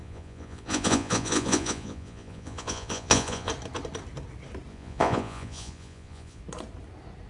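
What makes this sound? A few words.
toolbox handling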